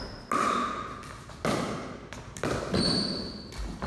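Pickleball rally: the hollow plastic ball popping off hard paddles and bouncing on the concrete floor, five sharp hits about a second apart, each ringing on in the big room.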